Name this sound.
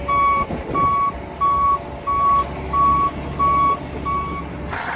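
reversing alarm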